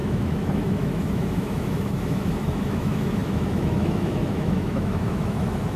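Steady low rumble with a hiss over it inside a car's cabin: the car's engine, road and air noise while driving in traffic.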